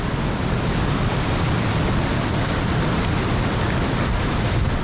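Steady, dense rush of a waterfall pouring into a pool, cutting off suddenly near the end.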